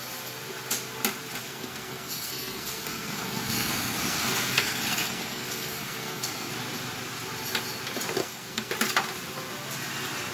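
Handling noise from a realme neckband earphone and its packaging: scattered sharp clicks and taps of plastic, with a rustle around the middle, over a steady background hum.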